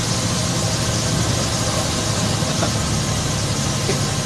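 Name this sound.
bus engine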